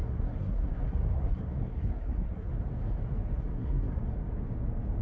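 Steady low road and tyre rumble with wind noise inside the cabin of a Tesla electric car cruising at highway speed; there is no engine note.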